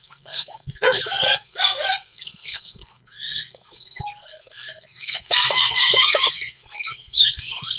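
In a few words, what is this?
parrot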